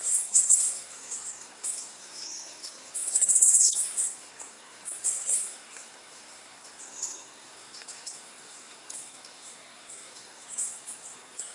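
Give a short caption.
Indian palm squirrel giving its high-pitched chirping call.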